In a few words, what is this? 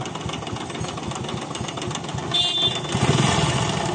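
motorcycle engine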